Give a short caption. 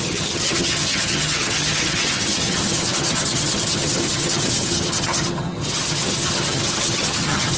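Hand-colouring on paper: rapid back-and-forth rubbing strokes of an art medium against the sheet.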